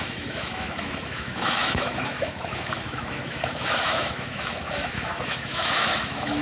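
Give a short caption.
Bamboo polo fish traps plunged again and again into shallow, weedy pond water.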